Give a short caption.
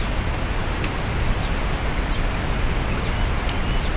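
Steady high-pitched drone of insects.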